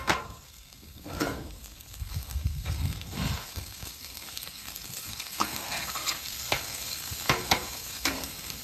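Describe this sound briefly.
Butter and garlic sizzling on a Blackstone steel flat-top griddle.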